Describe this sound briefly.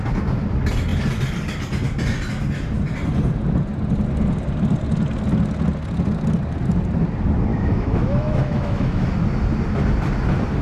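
Pinfari ZL42 looping steel roller coaster heard from on board while the train runs the circuit: a loud, steady rumble and rattle of the wheels on the track.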